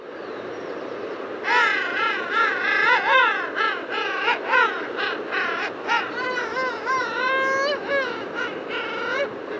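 Penguins calling: a long run of wavering calls that rise and fall in pitch, from about one and a half seconds in to near the end, over a steady background hiss.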